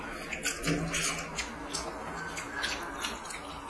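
Eating by hand: fingers mixing and squeezing rice with curry on steel plates, and chewing, heard as a string of small wet clicks and squelches.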